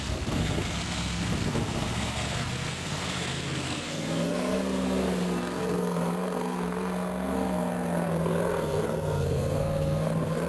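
Classic Range Rover's engine held at high revs as it ploughs through deep mud with its tyres spinning, throwing mud. A rushing noise at first, then from about halfway the engine's note stands out, wavering with the load and rising again near the end.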